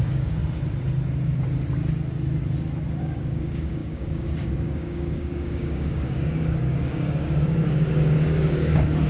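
Road traffic: a motor vehicle's engine running close by with a steady low hum, growing louder in the last few seconds.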